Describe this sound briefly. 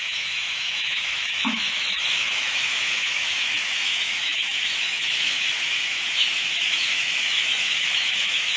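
Dense, steady high-pitched peeping of a whole house of broiler chicks, with a couple of faint knocks.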